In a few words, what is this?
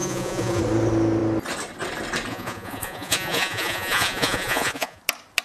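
engine and tools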